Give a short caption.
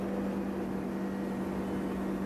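Tow boat's engine running steadily under load, holding an even pitch at constant pulling speed, over the rush of water and wind.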